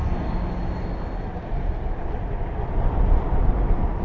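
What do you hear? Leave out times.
Wind rushing over the microphone and tyres rolling on asphalt as a Trottibike kick scooter coasts downhill.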